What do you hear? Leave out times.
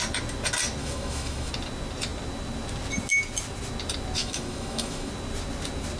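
Light clicks and taps of metal Yagi antenna elements being handled and fitted into the aluminium boom of an Arrow II satellite antenna.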